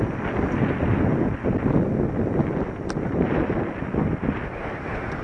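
Wind rumbling and buffeting on the microphone of a camera on a moving bicycle, unsteady but continuous. A faint click about two and a half seconds in.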